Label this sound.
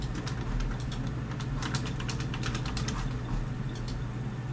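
computer keyboard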